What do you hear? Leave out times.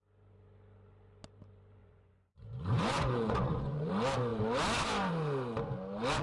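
Ferrari 458 Speciale Aperta's naturally aspirated 4.5-litre V8 through a Fi Exhaust valvetronic muffler. A short beep.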